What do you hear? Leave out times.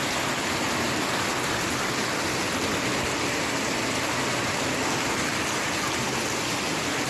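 Steady rain falling on wet concrete paving and stone steps, an even, unbroken hiss of water.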